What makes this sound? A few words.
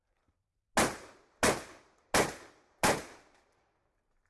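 shotgun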